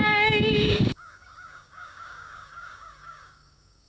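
A small group shouting a long, drawn-out "Viking!" together and laughing, cut off abruptly about a second in. Faint warbling chirps follow.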